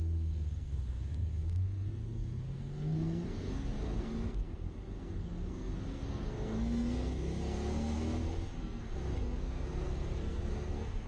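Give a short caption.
2004 Pontiac GTO's LS1 V8 through JBA shorty headers, H-pipe and cat-back exhaust, heard from inside the cabin.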